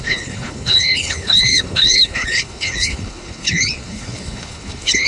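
Gulls calling: a quick run of sharp, shrill cries about a half to two seconds in, then a few spaced single cries.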